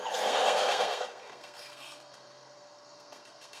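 A burst of fast metallic rattling lasting about a second, from work on the mower deck's belt and pulley hardware, then a faint steady hum.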